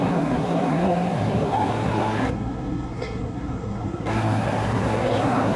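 Many people talking at once over a steady low engine hum. For about a second and a half in the middle the sound turns quieter and duller.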